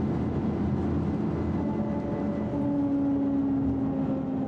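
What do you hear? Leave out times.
Scania N113DRB double-decker bus on the move, its engine and driveline whine rising and falling slowly in pitch over steady road noise.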